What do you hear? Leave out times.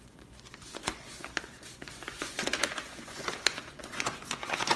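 Brown paper parcel wrapping being cut and torn open along its side.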